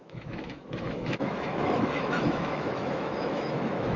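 Road and engine noise heard inside a moving car: a dense, steady rumble that swells louder about a second in, with a few light clicks before it.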